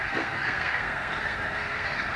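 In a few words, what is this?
waterbirds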